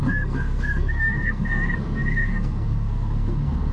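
A person whistling a short tune, a run of clear notes that stops about two and a half seconds in, over the steady low drone of the boat's motor running under way.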